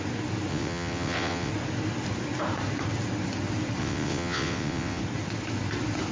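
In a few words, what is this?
stirring food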